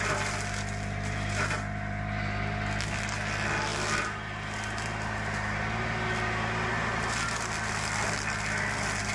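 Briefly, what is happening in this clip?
Bobcat E35 mini excavator's diesel engine running steadily under load while a Baumalight CXC530 hydraulic brush mower on its arm shreds brush and small wood, with repeated splintering and cracking over the engine.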